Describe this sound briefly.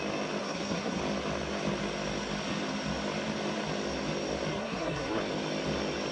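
Beechcraft King Air C90A's twin Pratt & Whitney PT6A turboprop engines running at low power for taxi: a steady propeller drone with a thin, even turbine whine high above it.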